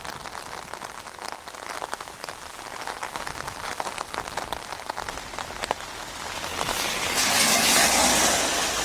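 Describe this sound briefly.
Steady rain falling on wet pavement and puddles.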